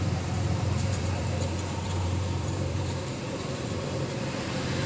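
Steady low engine hum from heavy machinery, easing off about three seconds in, over a background noise haze.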